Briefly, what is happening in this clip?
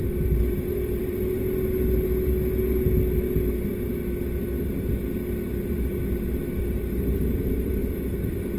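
A four-wheel-drive vehicle driving on beach sand: a steady engine drone with a held tone that drifts only slightly in pitch, over an uneven low rumble.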